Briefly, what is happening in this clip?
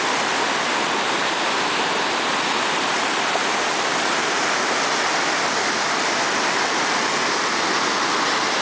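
River water spilling over a concrete weir and crashing into foaming whitewater below: a steady, unbroken rush of falling water.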